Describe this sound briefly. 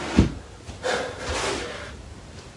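A man breathing out hard in short bursts, about one breath per push-up rep, while doing deficit push-ups with his hands raised on stacks of books.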